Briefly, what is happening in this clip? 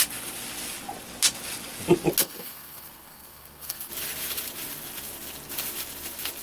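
Bubble wrap being squeezed and popped by hand.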